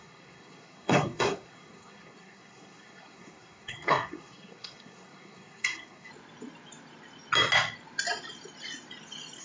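A wooden spatula knocking and clinking against a nonstick frying pan while stirring shredded chicken. There are a few sharp knocks, the loudest a close pair about a second in and another cluster about seven and a half seconds in, with lighter taps between.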